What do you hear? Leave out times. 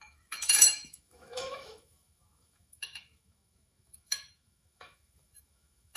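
A steel combination wrench clinking against a head bolt and the cylinder head of a Mopar flathead six: about nine sharp metallic clicks at uneven spacing.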